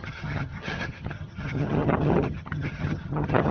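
A runner's breathing close to the microphone, two heavy breaths about one and a half and three seconds in.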